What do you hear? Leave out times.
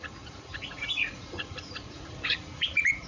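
Red-whiskered bulbul singing.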